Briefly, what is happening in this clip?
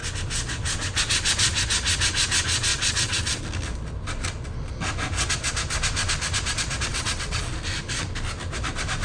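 Sandpaper rubbed by hand along the cut edge of a PVC trim board in fast back-and-forth strokes, smoothing the edge, with a few brief pauses.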